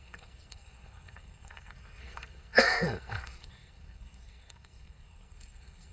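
A single short whoosh about three seconds in, falling steeply in pitch: the swish of a fishing rod swung through the air.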